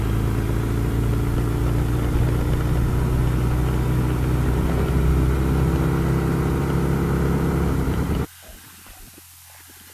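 Motorcycle engine running at low, steady revs while riding slowly, heard from the rider's camera. It cuts off suddenly near the end, leaving a low, gusty rumble.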